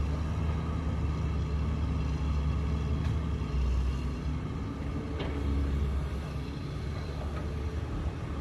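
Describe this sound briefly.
Diesel engine of a Caterpillar 322C hydraulic excavator running under changing load as it digs and swings.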